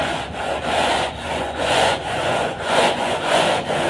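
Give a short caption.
A straightedge rule scraped back and forth across fresh cement plaster on a wall to level it (screeding). It makes a continuous scraping that swells and eases with each stroke.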